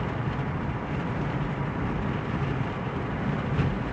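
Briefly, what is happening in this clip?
Steady road and engine noise inside a car cabin cruising on a highway.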